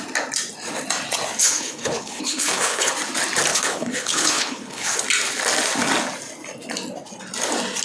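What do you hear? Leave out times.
Eating crispy fried chicken: crunching of the fried breading and chewing, as a dense run of small crackles and clicks.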